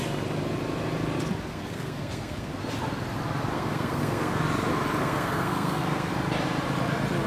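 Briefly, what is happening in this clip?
Steady background rumble of road traffic with faint voices.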